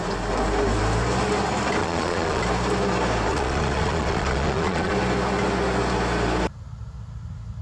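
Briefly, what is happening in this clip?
The International Loadstar 1700 ex-fire truck's engine runs steadily as it drives a rough dirt trail, with road noise.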